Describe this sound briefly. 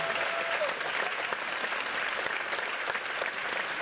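Theatre audience applauding.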